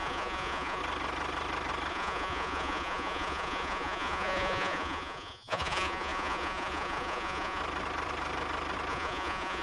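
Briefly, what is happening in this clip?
Tractor engine running steadily, heard in three stretches that each start abruptly and fade away, with two short breaks between them.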